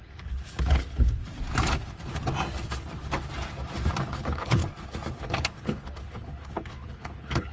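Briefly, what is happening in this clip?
Corrugated plastic blower hose being pushed and worked up through a hole in a boat's engine compartment: irregular scraping and rustling with frequent small knocks, over a steady low hum.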